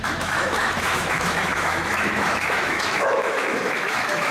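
An audience applauding: many hands clapping together in a steady patter that begins about a quarter second in.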